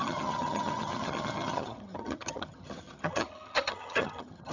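Electric sewing machine stitching a short seam: the motor speeds up, runs steadily for about two seconds, then stops. A few light clicks and knocks follow.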